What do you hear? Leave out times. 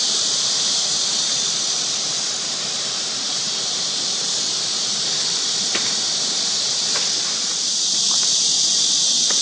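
Steady high-pitched chorus of insects throughout. Over it come scattered light crinkles and clicks of a plastic zip bag being handled.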